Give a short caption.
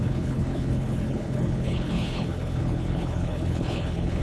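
Engine of a drill-rod carrier running steadily, powering the hydraulics of its magnetic rod-handling arms.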